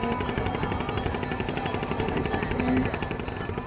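Small boat's engine running with a rapid, steady chugging.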